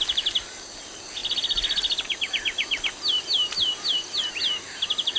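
A bird calling repeatedly: quick runs of short, high chirps alternating with single downward-slurred whistles, over a faint outdoor hiss.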